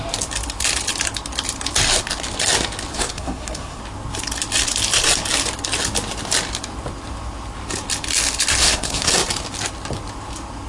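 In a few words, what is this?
card wrapper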